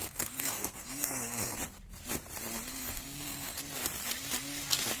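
Cordless battery-powered Laxton string trimmer cutting grass: a buzzing motor whose pitch rises and falls about twice a second, with a crackle of the nylon line slashing through grass.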